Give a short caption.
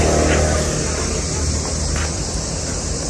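Steady high-pitched chorus of cicadas in the trees.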